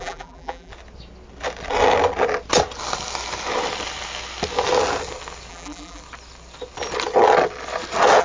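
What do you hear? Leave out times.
Steel spatula and tongs tapping, scraping and prying at aluminium hardened over a cup of instant udon, metal on metal: scattered clicks and knocks.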